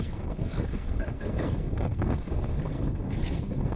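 Steady low wind rumble on the microphone, with faint voices calling out now and then.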